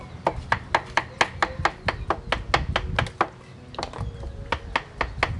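Kitchen knife chopping vegetables on a wooden cutting board: quick, even strokes about four or five a second, a short pause a little past halfway, then more chopping.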